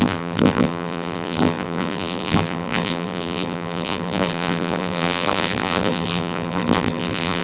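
A spoon mixing bibimbap in a black plastic takeout container: irregular sharp clicks and knocks of the spoon against the container, with moist squishing of rice and toppings, and a softer scraping stretch about five seconds in.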